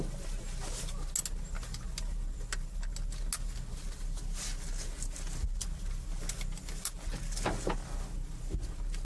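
Powerboat engines idling with a steady low rumble, with scattered clicks and knocks from inside the race boat's cockpit.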